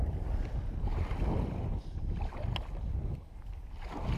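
Strong wind buffeting the microphone over choppy lake water slapping against a kayak as it is paddled into the waves. It cuts off abruptly just before the end.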